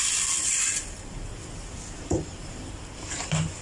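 Granulated sugar poured from a glass into a mixing bowl onto soft butter, a dry hiss lasting just over a second. A few light knocks follow.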